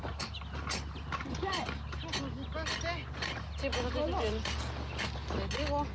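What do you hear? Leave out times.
Hand hoes chopping and scraping through dry soil as weeds are cut between rows of corn: a steady run of short scrapes and knocks. Faint voices carry in the background.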